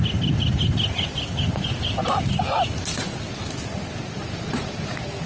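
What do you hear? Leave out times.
Outdoor bird calls.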